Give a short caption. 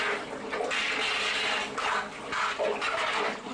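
Water trickling and splashing, unevenly, as it seeps into an underground bunker and floods it.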